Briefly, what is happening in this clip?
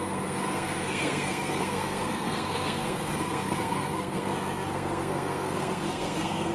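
Vehicle engine running steadily with road noise, heard from inside a moving vehicle.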